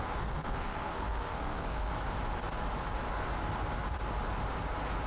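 A computer mouse button clicking four times, several as quick double-clicks, over a steady background hiss.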